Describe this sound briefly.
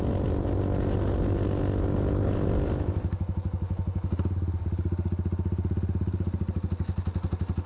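Motorcycle engine running steadily under way, heard from the rider's seat.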